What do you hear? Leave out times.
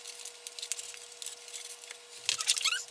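Cord being pulled through a toboggan's wooden crossbars and bent plastic deck and drawn tight: several bursts of scraping and rustling, some with short rising squeaks.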